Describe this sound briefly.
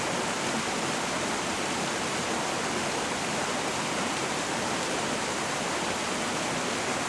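Small stream spilling over a little cascade into a pool: steady rushing water at an even level.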